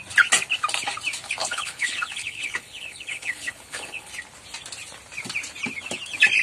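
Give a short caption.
A flock of young chickens clucking and peeping while feeding, with frequent sharp taps of beaks pecking at the feeder pans.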